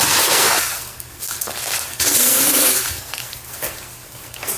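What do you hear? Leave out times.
Cardboard shipping boxes being handled while a forged aluminium wheel is packed into one: scraping and rustling of the cardboard and box flaps.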